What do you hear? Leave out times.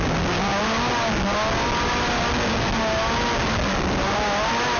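Off-road race buggy's engine heard from the cockpit under way, its revs rising and falling again and again as the driver works the throttle and gears. A constant heavy rushing noise runs underneath.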